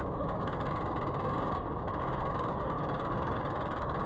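Zadra roller coaster train climbing its lift hill, heard from the front car: a loud, steady mechanical rumble that holds without change.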